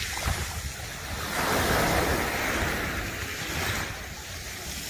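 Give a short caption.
Small sea waves washing onto a pebble beach.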